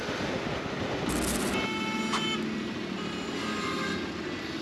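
Motorcycle riding noise, engine and wind, then a short rushing burst about one and a half seconds in, after which the sound turns to city traffic at an intersection. A high, steady horn-like tone sounds briefly twice, around two seconds in and again near four seconds.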